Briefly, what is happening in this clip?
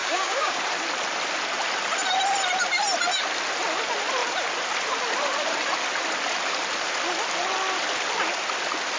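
Steady rush of flowing stream water.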